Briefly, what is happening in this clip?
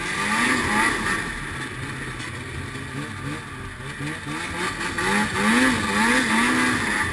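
Snowmobile engine under the rider, revving up again and again as the throttle is opened and let off.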